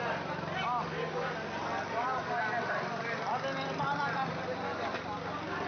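Several people talking over one another in a busy work area, over a steady low hum.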